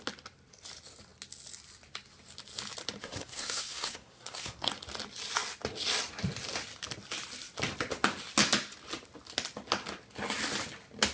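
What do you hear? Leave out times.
Packaging being torn open and crumpled by hand: irregular crackling and ripping, with louder rips now and then.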